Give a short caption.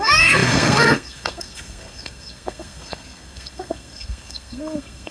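Chickens calling.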